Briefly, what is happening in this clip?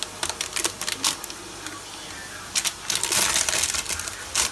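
Knife cutting through a freshly baked, crisp oat slab on parchment paper.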